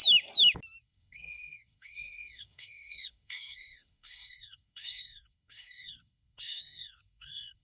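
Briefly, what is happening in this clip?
A run of different animal calls. First a steady high-pitched whine over a low rumble.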